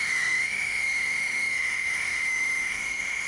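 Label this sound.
drill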